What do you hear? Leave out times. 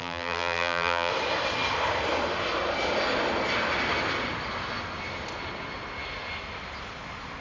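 Jet airliner's twin engines at takeoff power during its takeoff roll.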